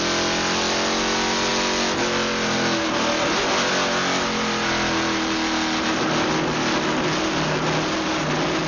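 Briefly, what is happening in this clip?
The Boss 302 V8 of a 1970 Trans Am racing Mustang, heard from inside the cabin, pulling hard on track. Its pitch climbs steadily and drops back sharply a few times.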